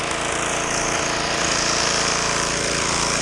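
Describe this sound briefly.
Husqvarna ST227P two-stage snowblower's single-cylinder engine running steadily while its auger and impeller throw snow.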